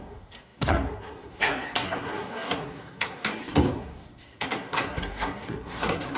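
A sheet-steel trunk floor pan clanking and scraping as it is set down and shifted into place on the car's frame rails: a string of sharp metallic knocks with short ringing, the loudest about three and a half seconds in.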